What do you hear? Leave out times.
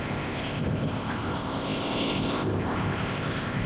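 Wind buffeting the phone microphone while running.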